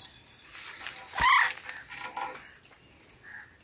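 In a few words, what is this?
macaw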